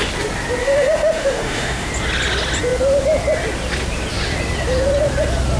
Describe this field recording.
markala morning birds along the river Niger, between some gardens.